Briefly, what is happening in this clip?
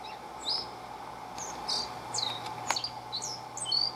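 Male black-faced bunting singing: repeated short phrases of quick, high, sharp notes separated by brief pauses. A faint steady hum runs underneath.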